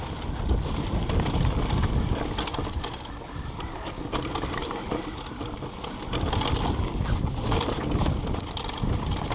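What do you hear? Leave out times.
Mountain bike descending a dirt trail: the bike rattles and clicks over the bumps, with the rear hub's freehub ratcheting while coasting and the tyres rumbling on the dirt.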